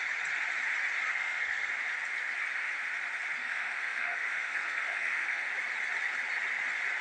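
Heavy monsoon downpour falling steadily on a paved road and puddled water: a dense, even hiss of rain with no let-up.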